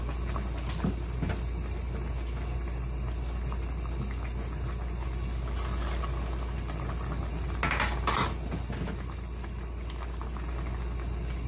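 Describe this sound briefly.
A pot of spicy red chicken stew bubbling steadily on the stove, over a constant low hum.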